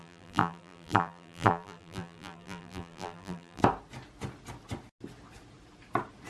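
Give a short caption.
Kitchen knife chopping tomatoes on a wooden cutting board.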